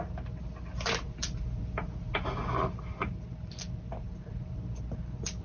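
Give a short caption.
Scattered light clicks and taps of a plastic squeeze bottle being handled and set on the table.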